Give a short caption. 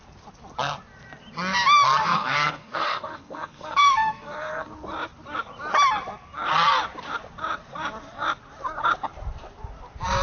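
Domestic geese honking in many short calls, repeated irregularly and sometimes overlapping.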